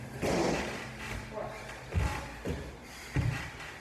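Feet landing on a wooden plyo box during box step-ups: one loud thud about half a second in, then three lighter thumps in the second half.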